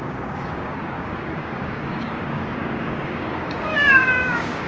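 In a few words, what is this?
cat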